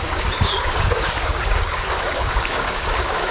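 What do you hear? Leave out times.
River water running over rocks in a steady stream, with a few faint high chirps.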